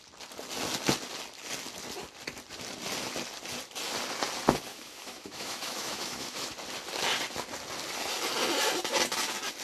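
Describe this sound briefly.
Black plastic poly mailer crinkled and torn open by hand, a continuous rustle broken by sharp snaps and crackles.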